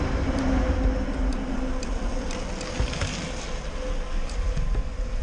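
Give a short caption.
Wind buffeting the microphone of a bicycle-mounted camera while riding, a steady low rumble with tyre noise and scattered small clicks and rattles from the bike.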